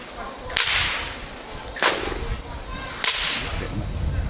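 Three loud, sharp cracks, evenly spaced about a second and a quarter apart, each trailing off with a short echo.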